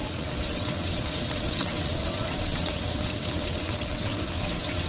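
A fish steak frying in hot oil in a wok, with a steady sizzle.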